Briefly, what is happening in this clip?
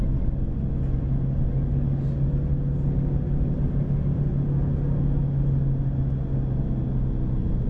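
A Volgabus-5270 city bus with a liquefied-gas (LNG) engine running along the road, heard from inside the cabin.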